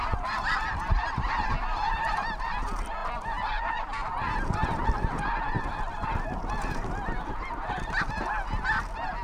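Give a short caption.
A large flock of snow geese calling overhead: a dense, unbroken clamour of many overlapping honks.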